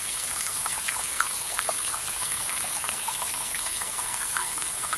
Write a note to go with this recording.
Brook, small stream, Sound of water, Zoom H2n MS+XY+Spatial audio